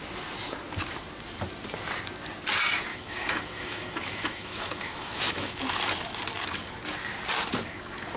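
Scattered rustles and light knocks of a toddler crawling and handling things on a low shelf, with a louder rustle about two and a half seconds in and a sharp knock near the end.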